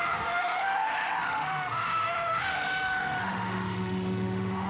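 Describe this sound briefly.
Mk2 Volkswagen Golf cornering on the limit.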